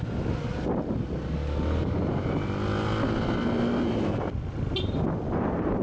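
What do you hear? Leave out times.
Motorcycle engine running under way and revving up through the gears.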